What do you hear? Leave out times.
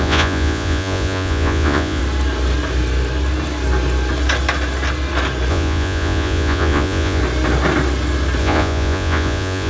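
Hydraulic excavators, a Komatsu nearest, running steadily as they dig a ditch through wet ground, with a low engine rumble. A few sharp knocks stand out.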